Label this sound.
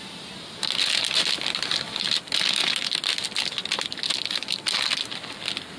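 plastic bag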